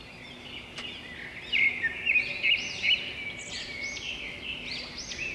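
Birds chirping: many short, overlapping calls that grow louder about two seconds in.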